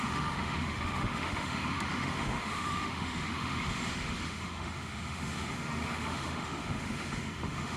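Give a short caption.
Heavy earthmoving machinery running steadily, with a reversing alarm beeping in an even series.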